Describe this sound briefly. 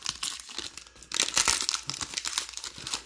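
Foil wrapper of a Prizm basketball trading-card pack being torn open and peeled back by hand.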